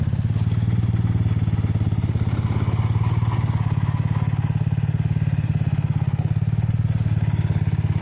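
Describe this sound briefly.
16 hp Tecumseh OH160 single-cylinder engine of a 1970 Sears Suburban lawn tractor running steadily as the tractor is driven.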